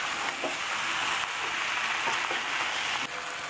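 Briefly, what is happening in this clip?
Vegetables sizzling and frying in hot mustard oil in a pan, stirred now and then with a spatula that gives a few sharp clicks against the pan.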